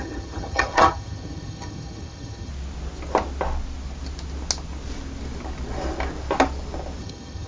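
A handful of faint clicks and small knocks as a Shimano Di2 seatpost battery is hooked up to its charger, the loudest click about half a second in.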